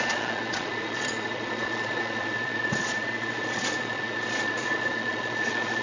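Steady background hum with a constant faint high tone, and a few faint scattered clicks and knocks.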